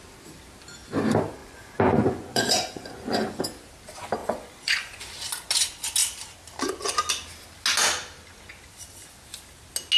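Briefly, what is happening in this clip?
Tea things being handled on a countertop: a ceramic mug, a stainless steel tea infuser basket and a glass jar of loose tea set down, opened and fitted together, giving a string of irregular clinks, knocks and taps.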